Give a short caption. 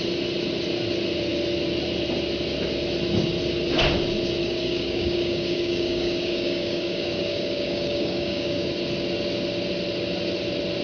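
Steady hum of operating-room equipment holding two constant tones.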